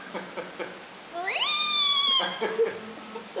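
A child's high-pitched squeal imitating a newborn piglet: one call of about a second that rises quickly and then holds.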